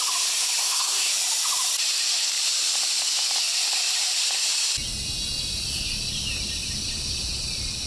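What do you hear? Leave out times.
Steady high-pitched outdoor hiss that changes abruptly several times.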